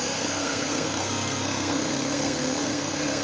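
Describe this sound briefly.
Cordless battery-powered reciprocating saw sawing through a wooden log, its motor and blade running steadily.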